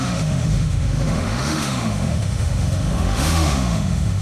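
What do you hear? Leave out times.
KTM Duke 390's single-cylinder engine running with its stock muffler removed, exhausting straight out of the short pipe after the catalytic converter.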